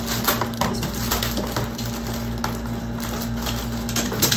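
Crinkling plastic packaging and small clicks and rattles as a record player's accessories, a cable in a plastic bag and a DC adapter, are unwrapped and handled, over a steady low hum.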